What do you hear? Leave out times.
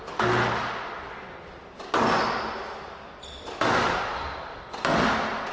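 A squash rally.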